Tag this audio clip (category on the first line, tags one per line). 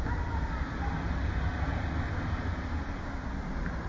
Soundscapes > Nature
data-to-sound
nature
alice-holt-forest
sound-installation